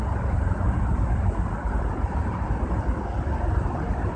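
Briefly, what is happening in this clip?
Bilevel commuter train running past at close range: a steady low rumble of engine and wheels on the rails.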